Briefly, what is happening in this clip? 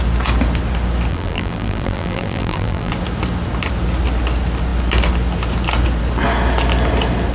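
Hands handling and smoothing a small glossy magazine paper cutout on a journal page: scattered light clicks and taps.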